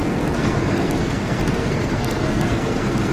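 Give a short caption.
Car engine and tyre noise heard from inside the cabin while driving at steady speed: a continuous low rumble that holds level throughout.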